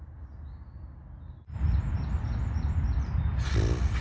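Steady low rumble of distant motorway traffic. About two seconds in it grows louder and a bird starts chirping, high short notes evenly spaced, with a brief rush of hiss near the end.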